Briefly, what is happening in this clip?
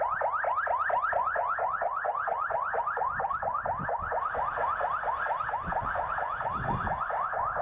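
Ambulance siren sounding continuously in a fast, repeating rising sweep.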